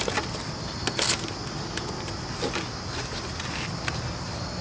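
Light clicks and rattles of a stubborn quick-release wiring connector and its cables being worked by hand inside an opened electric-motorcycle battery case, the sharpest click a little over a second in, over a faint steady high hiss.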